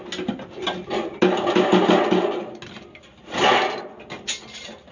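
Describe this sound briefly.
Sheet-metal gutter being hammered and handled.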